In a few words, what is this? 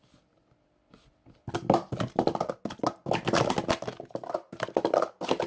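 stacking cups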